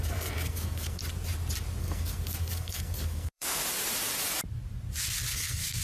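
Television static hiss lasting about a second, just after the middle, cut in as a transition. Before it come a low steady hum and a scatter of light clicks. After it come a few sharp clicks.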